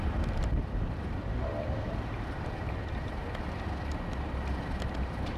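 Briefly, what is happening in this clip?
Class 37 diesel locomotive's English Electric V12 engine running steadily at a station, with a thin high whistle over the engine note.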